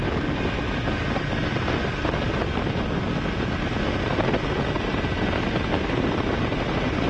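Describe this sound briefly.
Honda Hornet 900 inline-four engine running under way on the road, buried in heavy wind rush over the camera's microphone.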